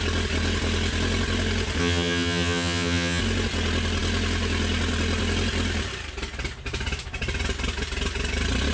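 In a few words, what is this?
diesel engine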